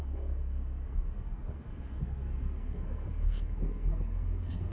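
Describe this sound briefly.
Wind rumbling on the microphone of a camera riding on a moving car, over the car's road and engine noise.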